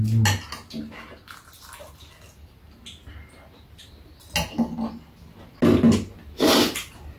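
Eating at the table: spoons clicking and scraping against bowls, with a few short wet slurps near the end and quiet gaps between.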